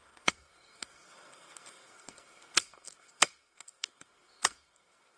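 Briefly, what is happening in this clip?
Small hatchet chopping a decayed, punky ash stick into small pieces on a wooden chopping stump.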